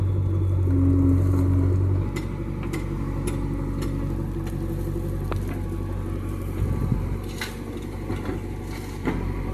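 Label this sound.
backhoe loader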